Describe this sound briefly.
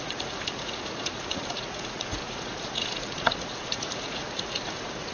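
Underwater ambience on a rocky reef.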